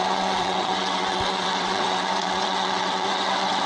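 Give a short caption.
Bench-top mortar mixer's electric motor running steadily, its paddle churning a bowl of wet mortar.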